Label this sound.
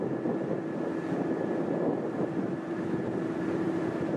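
diesel locomotive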